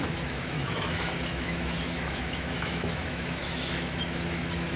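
Steady low workshop hum, with a few light metallic clicks and knocks about one second and about three seconds in as tools and a brake caliper are handled at the vise.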